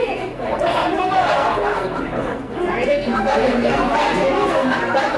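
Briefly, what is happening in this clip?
A roomful of women chattering over one another, many voices at once with laughter among them.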